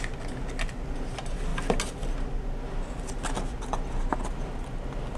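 Scattered light clicks and taps of foil card stock being folded and pressed together by hand, with a sharper knock just after the start.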